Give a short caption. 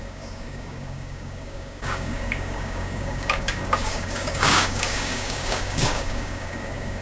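Handling noise of a solid-body electric guitar being turned over and moved in the hands: scattered soft knocks and rustles over a steady low hum.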